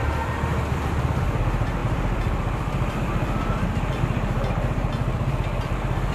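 Kawasaki Z900's inline-four engine running at low revs as the motorcycle rolls slowly through shallow floodwater, with a steady hiss of tyres on the wet road. The engine note shifts slightly about one and a half seconds in.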